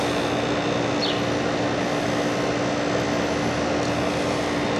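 Steady background drone with a constant low hum that does not change, and a faint short high chirp about a second in.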